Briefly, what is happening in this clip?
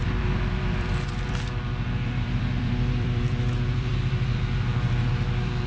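A steady mechanical hum with several constant pitches, such as a running motor or engine, with a few short clicks.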